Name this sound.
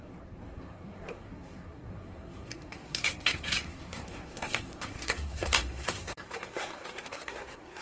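scissors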